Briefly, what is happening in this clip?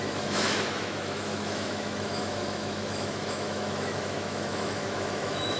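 Forging machine running while it works red-hot steel.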